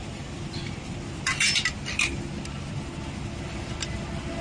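Thin parts of an airplane wind-spinner kit clicking and rattling against each other as the wings are fitted on by hand: a quick cluster of clicks about one and a half seconds in, and another click near the end.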